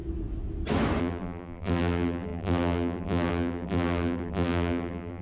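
Six gunshots in quick succession, each followed by a short reverberant tail off the walls of an indoor range.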